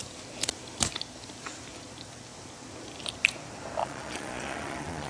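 A person chewing pan-fried Sriracha potato pieces, faint, with a few small sharp clicks.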